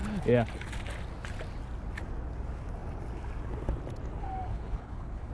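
Steady rush of a shallow, rocky stream's current flowing over stones.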